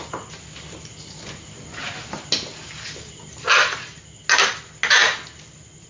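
Small wet fish being sorted by hand and tossed into plastic basins: light clicks of handling, then three loud short splatting noises close together about three and a half to five seconds in.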